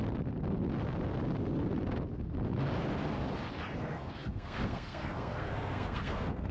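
Freefall wind rushing hard over a skydiver's camera microphone, a loud steady roar that wavers as the body tumbles and turns.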